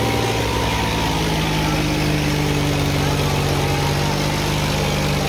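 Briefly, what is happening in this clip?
Diesel tractor engines of an Eicher 5660 and an Arjun Ultra 555 running hard under heavy load as the two tractors pull against each other in a tug-of-war.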